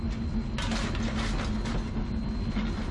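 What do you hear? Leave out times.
Cab noise of the NZR Ja class 4-8-2 steam locomotive 1260 under way: a steady rumble with clanks and rattles from the footplate.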